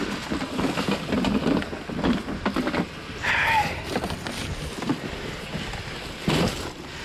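Objects being handled and moved: irregular knocks, clatter and rustling, a brief squeak about halfway and one louder thump near the end.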